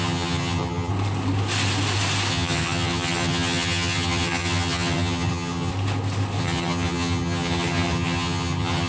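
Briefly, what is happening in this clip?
A clear plastic bag rustling and crinkling as dried noodle nests are pulled out of it.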